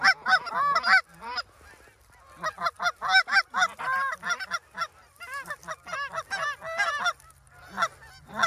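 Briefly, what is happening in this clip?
Canada geese honking, many short honks in quick succession from flocks overhead.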